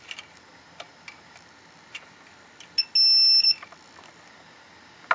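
Multimeter continuity tester giving one steady, high-pitched beep of under a second, the sign of a closed circuit across the push-button's contacts. A few faint clicks of the probes and button come before it.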